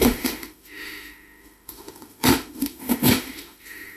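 Utility knife blade cutting through packing tape and cardboard at a box corner: a short scraping cut at the start, then two more in the second half after a quiet pause.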